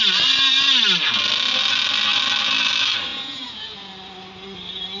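Radio-controlled racing boats' engines running at high revs, their high-pitched whine sweeping down and up in pitch as the boats pass and turn, loud until about three seconds in, then fading to a fainter steady drone.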